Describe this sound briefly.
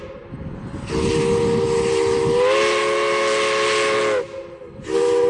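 Chime steam whistle of Prairie Dog Central #3, an 1882 4-4-0 steam locomotive, blowing the level-crossing signal, several notes sounding together: two long blasts, a short one and a final long one.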